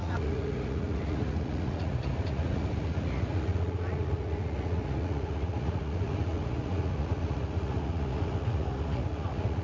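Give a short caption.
Steady low rumble of a tour coach's engine and tyres at highway speed, heard from inside the passenger cabin.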